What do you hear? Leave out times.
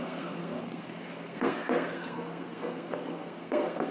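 Chalk writing on a blackboard: clusters of sharp taps and short scratchy strokes as letters are written and table lines are ruled, with pauses between the clusters.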